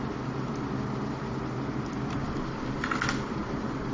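A few computer keyboard clicks, a short cluster of them about three seconds in, over a steady low hum.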